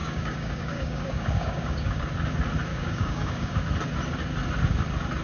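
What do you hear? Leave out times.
Portable drum concrete mixer running steadily with a low drone.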